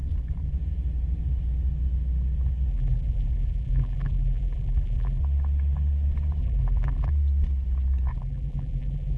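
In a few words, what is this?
car interior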